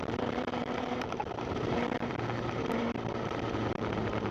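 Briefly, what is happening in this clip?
Onboard sound of a Formula Vee race car's air-cooled Volkswagen flat-four engine running hard. Its pitch climbs and drops back several times with gear changes and corners, over a steady rushing noise.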